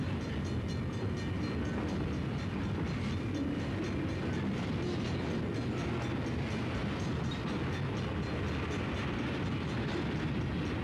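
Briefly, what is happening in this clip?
Freight cars of a Southern Pacific train rolling past: a steady rumble and rattle of steel wheels on the rails, with a few sharper knocks along the way.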